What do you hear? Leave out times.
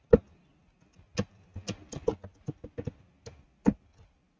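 Computer keyboard being typed on.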